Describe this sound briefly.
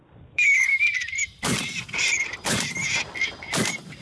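Shotgun shots.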